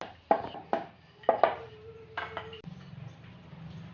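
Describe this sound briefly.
A quick series of sharp knocks and clinks of kitchen utensils: a wooden rolling pin on a wooden board and a steel spoon against a china bowl.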